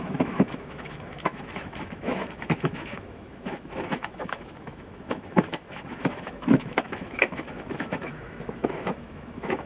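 Scissors cutting the packing tape on a cardboard box, with scattered clicks, scrapes and crackles of cardboard being handled, and its flaps pulled open near the end.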